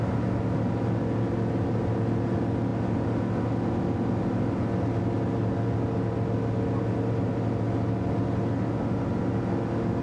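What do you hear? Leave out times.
Kitfox light aircraft's engine and propeller running steadily in cruise flight, a constant drone heard from on board.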